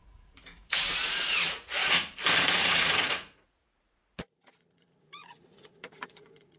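Cordless impact driver driving 4x50 wood screws into a pine frame: three loud runs about half a second in, the last and longest lasting about a second. A single sharp click follows, then light knocks of handling.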